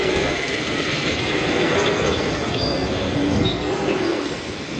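Steady outdoor background noise with a few faint, short bird chirps.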